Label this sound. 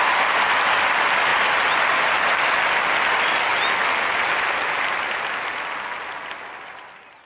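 applause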